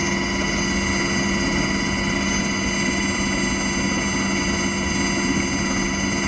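Aircraft turbine engines running steadily while taxiing: a constant high whine over a low, even engine noise.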